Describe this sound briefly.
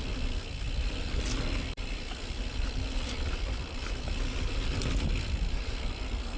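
Riding noise from a 2018 Norco Range mountain bike descending a dirt singletrack: tyres rolling over dirt and the bike rattling over bumps, with a few sharp knocks. A heavy, constant low wind rumble on the microphone runs underneath.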